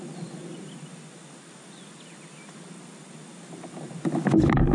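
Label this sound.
kayak gear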